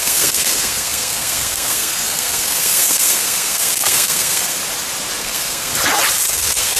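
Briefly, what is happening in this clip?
Dry marsh reeds and grass rustling and crackling as a dead sika deer is lifted and shifted through them by hand, with a few louder brushing swishes.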